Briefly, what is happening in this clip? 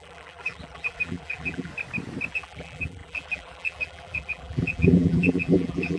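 Quail calling.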